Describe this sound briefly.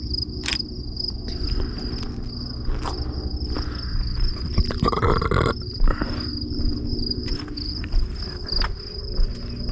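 Crickets chirping in a steady, fast, even pulse throughout.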